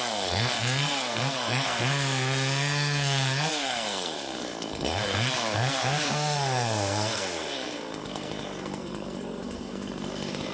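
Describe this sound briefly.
Stihl MS 170 30 cc two-stroke chainsaw revving to full throttle in several bursts as it cuts through a small fir log, dropping back to idle between cuts.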